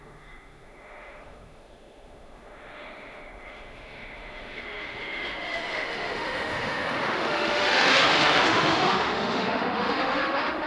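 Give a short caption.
Jet Central Mammoth turbine (48 lb thrust) of an Xtreme A.R.F. Vixen model jet in flight, making a pass.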